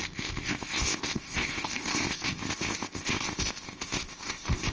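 Paper envelope handled and pulled open by hand: irregular crinkling and rustling of paper.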